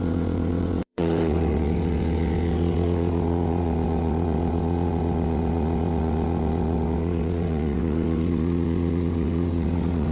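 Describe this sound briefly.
Maxpeedingrods MXR3500 inverter generator's engine running steadily at a constant pitch under heavy load from two air fryers.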